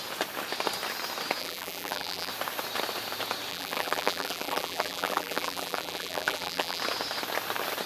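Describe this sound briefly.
Heavy typhoon rain pattering on a tent shelter: a steady hiss thick with the ticks of individual drops.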